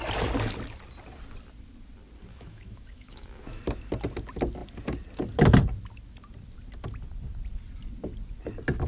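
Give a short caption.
A chain pickerel being lifted out of the water and handled in a kayak: irregular splashes, knocks and rustles.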